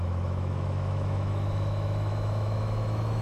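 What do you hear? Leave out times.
Turbocharged six-cylinder Lycoming TIO-540 engine of a 2012 Cessna Turbo 182 Skylane running steadily at high power for a short-field takeoff, heard from inside the cabin.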